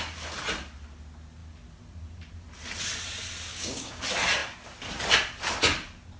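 Karate gi fabric swishing and snapping and bare feet on foam mats as a karateka turns and blocks through kata movements. There are a few short sharp snaps, the strongest near the end, over a faint low room hum.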